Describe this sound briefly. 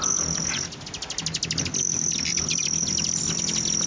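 Hummingbirds flying close by.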